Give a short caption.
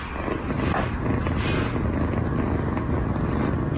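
A young kitten mewing in a high, thin voice.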